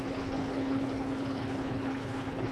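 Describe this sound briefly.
Ship engines running steadily, heard as an even drone with one constant humming pitch, from a large container ship and the harbour tugs working it.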